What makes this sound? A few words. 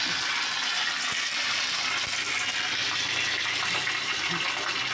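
frying oil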